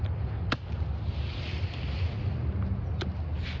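Hand clippers snipping side branches off a bamboo culm: two sharp snips, about a second in and near the end, with a rustle of bamboo leaves between them.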